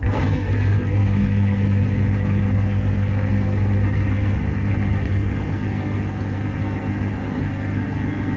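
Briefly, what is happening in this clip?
LG TurboWash front-loading washing machine in its final spin at up to 1400 rpm.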